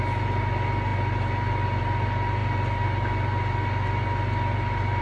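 A steady low hum with a thin, constant high whine over it, unchanging throughout, and no other sound.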